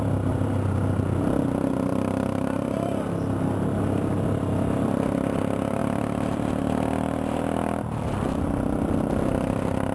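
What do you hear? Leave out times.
Motorcycle engine running under way, heard from the bike itself. Its note is steady but steps in pitch a few times.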